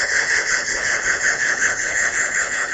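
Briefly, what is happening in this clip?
H0 model freight train rolling along metal track, a steady fine rattle of many wagon wheels, with the Märklin class 86 model steam locomotive's sound decoder playing its steam sound.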